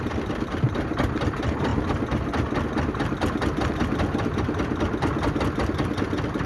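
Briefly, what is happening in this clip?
Small fishing boat's inboard engine running steadily with a fast, even chugging, with a few sharp knocks.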